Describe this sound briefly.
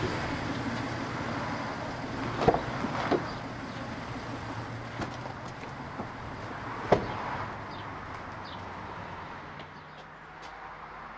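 A car running, heard from inside the cabin: a steady low engine hum and road noise.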